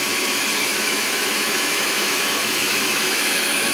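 Fadal 4020 CNC vertical mill cutting titanium with an end mill at 1200 RPM: a steady, even whir and hiss with a faint high whine. The cut runs smoothly, without chatter.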